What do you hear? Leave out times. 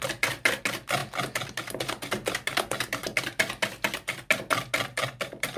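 Wire balloon whisk beating eggs and sugar in a white ceramic bowl.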